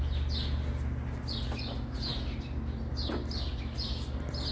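Small birds chirping, short falling chirps every second or so, over a steady low hum.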